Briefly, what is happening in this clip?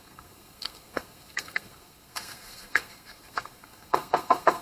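A small paper soy-milk carton handled and squeezed while it is poured into a bowl.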